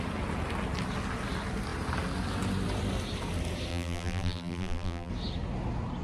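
A Mazda CX-5 SUV pulling away across a paved lot: a steady low rumble of engine and tyres, mixed with wind noise on the microphone.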